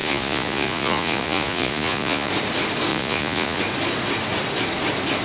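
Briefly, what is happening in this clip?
Biscuit vibration-feeding and packing line machinery running: a steady, loud, fast mechanical rattle with a steady high whine over it.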